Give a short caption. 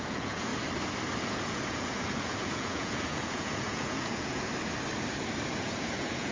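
Brown floodwater rushing over and cascading off the broken edge of a washed-out asphalt road, a steady noise of fast water.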